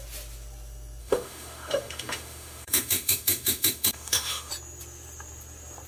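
Metal spoon clinking against a stainless steel pot while stirring doenjang into broth: two single knocks, then a quick run of about nine clinks in a second and a half.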